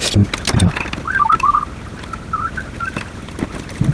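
A few clicks and knocks of plastic parts being handled on an RC truck, then faint chirping twice.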